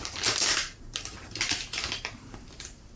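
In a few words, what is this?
plastic bag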